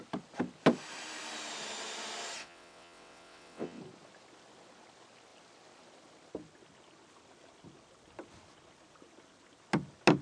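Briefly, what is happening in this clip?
Hammer driving nails into pine boards.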